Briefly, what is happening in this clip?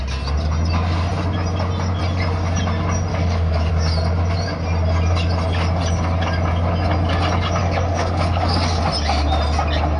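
Crawler bulldozer's diesel engine running under load as it pushes soil, its steel tracks clattering and squealing. The engine note shifts up and down several times.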